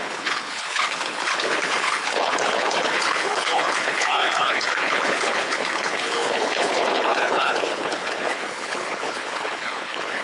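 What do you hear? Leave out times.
Indistinct voices that come and go in swells, with many scattered short clicks and knocks.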